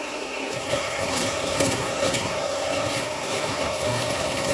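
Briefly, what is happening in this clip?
Electric hand mixer running steadily, its beaters whisking a thin liquid cake batter in a glass bowl.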